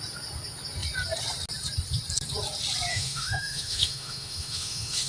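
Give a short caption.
Outdoor ambience: a steady high-pitched insect buzz with a few short chirps and light clicks.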